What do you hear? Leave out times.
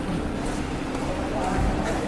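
A couple of light clinks.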